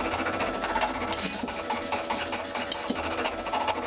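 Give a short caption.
DPX-2000 pen plotter running, its motors driving the arm and pen carriage across the sheet with a steady, dense buzzing rattle that never pauses.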